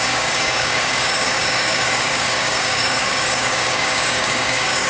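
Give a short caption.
Home-movie film projector running with a steady whir and hiss.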